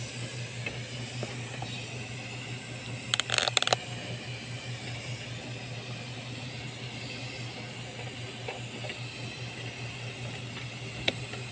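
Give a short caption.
A handful of sharp clicks and short clatters of parts and tools being handled in a car's engine bay during spark plug and ignition coil work. A steady low hum and hiss run underneath.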